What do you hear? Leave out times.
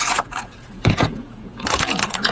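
Handling of small plastic makeup palettes and packaging.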